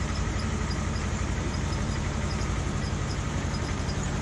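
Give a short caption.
Ursus C-330M tractor's two-cylinder diesel engine running steadily.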